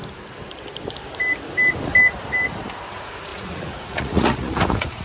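Four short, evenly spaced high beeps from a 2010 Toyota Prius as it is unlocked with its key fob, about a second in. Near the end come a few clunks as the driver door is opened.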